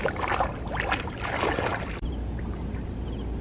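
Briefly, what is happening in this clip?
Shallow water splashing and sloshing in a run of irregular bursts as hands grab for a fish in muddy lake water.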